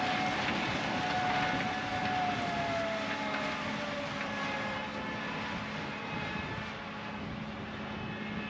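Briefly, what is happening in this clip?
Gleaner S77 combine harvesting corn.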